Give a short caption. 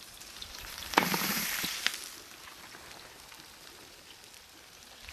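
Sliced onions tipped into a large aluminium pot of hot coconut oil and sizzling over a steady frying hiss.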